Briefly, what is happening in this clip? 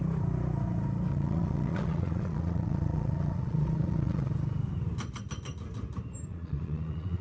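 Motorcycle engine running as the bike rides along.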